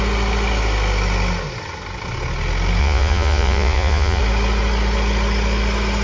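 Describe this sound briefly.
Diesel engine of an Escorts Digmax backhoe loader working under load as its front bucket pushes into and lifts soil, revs stepping up and down.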